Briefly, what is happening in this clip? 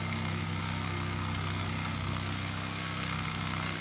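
Cordless drill-driver at work on wooden roof boards: knocks on the boards and short runs of the tool.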